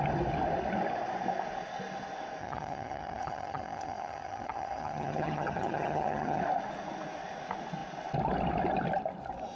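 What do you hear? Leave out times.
Scuba diver breathing through a regulator underwater.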